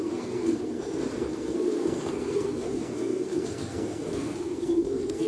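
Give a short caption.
Many domestic racing pigeons cooing together, a steady overlapping chorus with no breaks.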